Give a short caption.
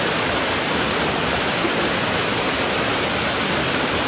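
Steady rushing of a tall waterfall pouring down a rock face.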